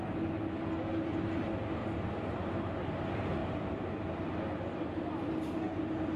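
Jet airliner engines running, a loud steady roar with a constant hum under it.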